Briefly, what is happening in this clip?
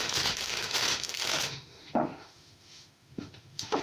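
A polythene bag crinkling and rustling as a wooden rolling pin rolls over it, pressing dough flat inside it on a wooden chopping board.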